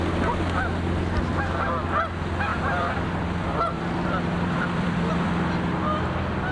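A flock of Canada geese honking, many short calls overlapping one another, over a steady low hum.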